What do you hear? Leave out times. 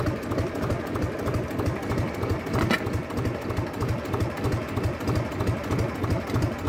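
1952 Gardner 2LW two-cylinder diesel engine running steadily at low speed on its test run after an overhaul, with an even beat of firing strokes.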